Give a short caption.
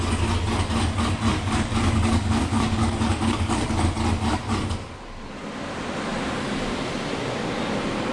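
C7 Corvette ZR1 on a chassis dyno winding down after a full pull.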